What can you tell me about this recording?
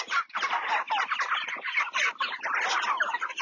Soundscapes > Nature
Meat birds chicken feeding 06/21/2024
Feeding chickens meet birds
Feeding, farming, farm, country